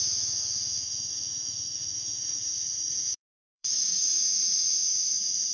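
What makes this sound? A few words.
cicadas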